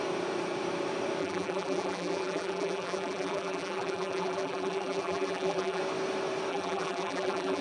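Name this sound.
funicular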